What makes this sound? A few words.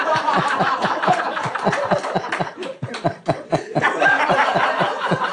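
laughter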